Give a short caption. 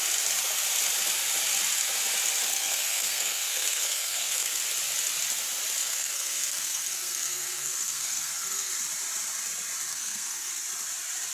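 KATO N-scale model train running on its track: a steady high-pitched hiss of the small motor and wheels.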